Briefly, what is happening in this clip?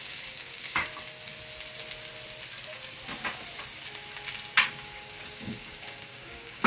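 Diced mushroom, eggplant and zucchini sizzling in oil in a wok while being stirred to brown, the metal ladle scraping and clicking against the wok.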